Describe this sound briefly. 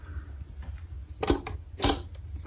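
A handful of sharp metal clicks as the shift forks and gears of an open Mitsubishi DCT470 dual-clutch transmission are moved by hand.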